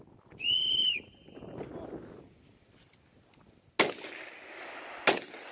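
Two rifle shots from long-range precision rifles, about a second and a half apart, each a sharp crack with a short echo. Earlier comes a brief high-pitched tone, with wind noise in between.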